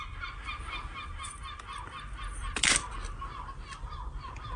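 Costume jewellery being handled and sorted, with light metallic clicks and one sharp clack of pieces knocking together about three seconds in. Underneath runs a faint, continuous chatter of bird calls.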